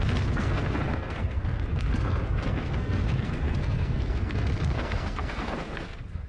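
Mountain bike riding down a wet dirt trail: tyres rumbling and the bike rattling and clicking over the rough ground, under heavy wind buffeting on the camera microphone. The noise drops off about five and a half seconds in.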